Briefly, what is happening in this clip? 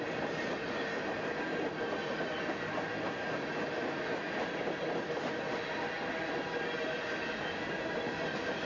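Freight train of open-top hopper cars rolling past at close range: steel wheels clicking over the rail in a dense, continuous rhythm, with steady ringing tones over the rumble.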